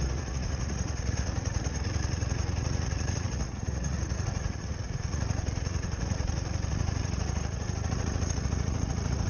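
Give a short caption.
Ural sidecar motorcycle's flat-twin engine running steadily while riding along a rough dirt track, a continuous low drone.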